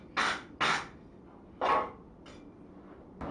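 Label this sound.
hammer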